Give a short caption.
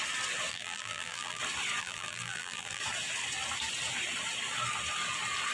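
Water at a rolling boil bubbling steadily in an aluminium pot, with sweet potato leaves blanching in it.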